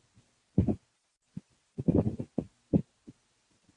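Irregular muffled thumps, about ten of them, close to the microphone, with a loud cluster about two seconds in: handling or bump noise.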